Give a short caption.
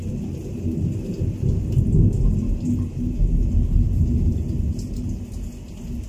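Rain falling during a night thunderstorm.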